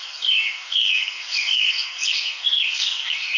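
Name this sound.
bird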